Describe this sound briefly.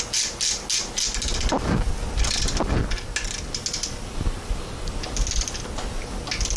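Hand ratchet wrench clicking as the transmission's main shaft bearing clamping bolts are run in.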